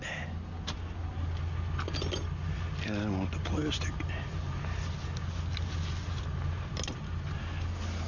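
Pieces of scrap steel clinking and clattering a few times as they are handled and set on a plastic trash-cart lid, over a low steady hum from an idling vehicle.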